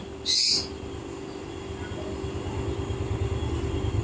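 A single short, high chirp from a caged lovebird about half a second in, over a faint steady hum.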